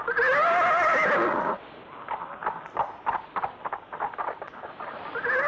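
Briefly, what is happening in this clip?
Horse hooves clopping, with two long whinnies.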